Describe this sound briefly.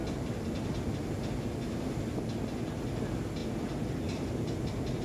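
Steady low rumble of a ship under way: engine drone mixed with water rushing along the hull.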